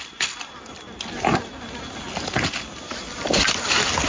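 A green bamboo cooking tube knocked several times, irregularly, to shake loose the cooked meat inside: sharp hollow knocks, the loudest near the end.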